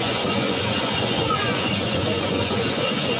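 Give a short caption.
Fishing boat machinery running steadily.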